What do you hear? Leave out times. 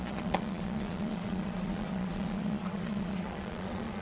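Aerosol spray paint can hissing in bursts as white paint is laid onto the side of a steel freight car.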